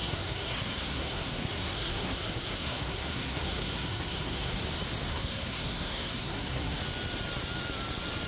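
Right-angle die grinder with an abrasive disc grinding rust off a wheel hub's mounting face: a loud, steady rushing grind with a faint whine that wavers as the tool is pressed against the hub.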